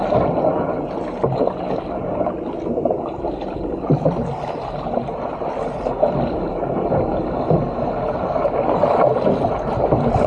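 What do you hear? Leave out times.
Steady rush and splash of sea water along a fishing kayak's hull as it is paddled briskly, with the paddle blades dipping in on each stroke.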